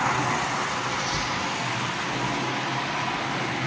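Marx tinplate toy diesel locomotive running steadily around three-rail track with its train: a steady electric motor hum and the rumble of wheels on tin rails. It is running at less than half power.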